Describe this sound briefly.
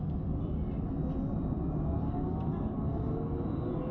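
Alstom Citadis 302 tram heard from the driver's cab, running on rails with a steady rumble.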